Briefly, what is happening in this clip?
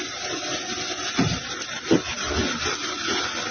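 Flood coolant spraying and splashing inside the enclosure of a Nakamura-Tome TW-20 CNC lathe as it turns a part: a steady hiss.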